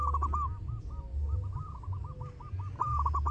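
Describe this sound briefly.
Zebra dove cooing.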